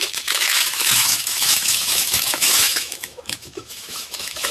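Small plastic zip bags of square resin diamond-painting drills crinkling as they are handled and sorted, an irregular crackle that eases for a moment about three seconds in and then picks up again.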